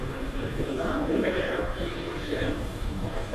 cologne, museum ludwig, media works - cologne, museum ludwig, Isa Genzken - video work
video work by Isa Genzken
media works at contemporary art museum ludwig, cologne
Cologne, Germany